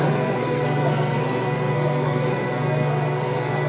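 Factory hall ambience: a steady low machinery hum with faint voices, and one sharp knock near the end.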